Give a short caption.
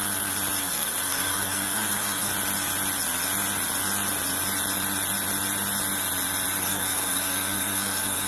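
Cox two-stroke glow engine turning a propeller, running steadily at low throttle with its exhaust throttle ring closed.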